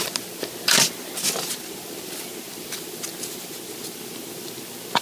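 Paper CD sleeves and papers rustling and sliding as a hand shuffles them on a desk, with one sharp rustle about half a second in, then mostly quiet with a single click near the end.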